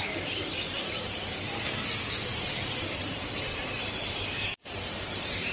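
Birds chirping over a steady low hum and background noise. The sound cuts out for a split second near the end.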